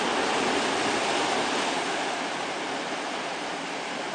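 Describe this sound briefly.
Surf breaking and washing over rocks on a rocky shore.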